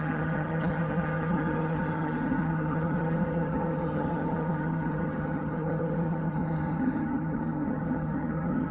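Large hanging gong being played with mallets: a steady, sustained wash of many overlapping ringing tones, with no single stroke standing out.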